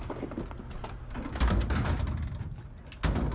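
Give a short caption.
Knocks and clunks of scrap golf cart chargers and their cords being handled.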